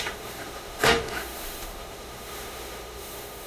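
A single sharp metallic knock about half a second in, with a short ring, against faint handling rustle as a motorcycle fork leg is worked by hand.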